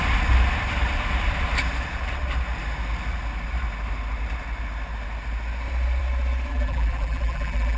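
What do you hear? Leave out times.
Kawasaki KLR 650's single-cylinder engine and wind rush at road speed.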